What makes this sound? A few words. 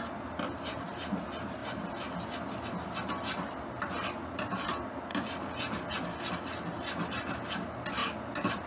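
ladle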